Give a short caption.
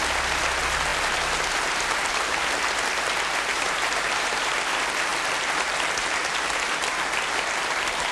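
A lecture-theatre audience applauding: dense, steady clapping.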